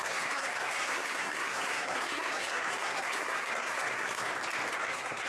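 Audience applauding at the end of a talk: sustained clapping that dies down near the end.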